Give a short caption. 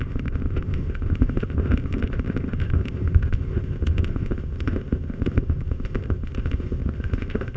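Heavy wind rumble on the camera microphone with constant rattling and crunching of tyres over a rough, leaf-covered dirt track during a fast ride downhill.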